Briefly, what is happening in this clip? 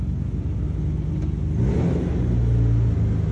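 Nissan Skyline GT-R's RB26DETT twin-turbo straight-six running and being revved several times, each rev rising and falling back.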